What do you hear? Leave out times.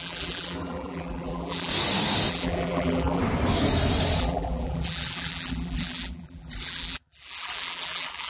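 Red-hot machete-style blade of chainsaw bar steel being quenched in a water trough to harden it.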